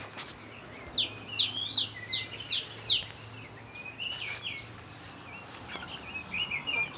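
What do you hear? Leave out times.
A flock of young chickens feeding, with many short, high cheeps and clucks.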